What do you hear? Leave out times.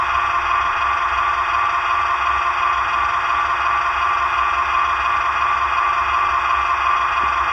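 The Dapol Class 68 model locomotive's DCC sound decoder plays a stationary diesel engine idle through the model's small speaker. It is a steady hum with several high, unchanging tones that do not vary for the whole stretch.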